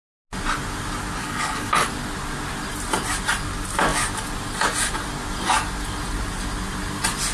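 Kitchen knife cutting dried prunes on a plastic cutting board: a series of faint, irregular taps of the blade against the board.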